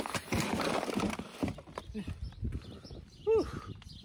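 Rustling, rubbing and clicks of a phone being handled, with a short laugh. About three and a half seconds in comes one brief, loud, high-pitched call that rises and falls.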